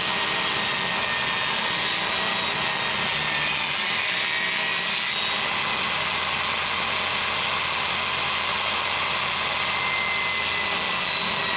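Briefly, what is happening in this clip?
Ryobi table saw running with a steady, loud, high motor whine while narrow poplar and alder strips are ripped through the blade.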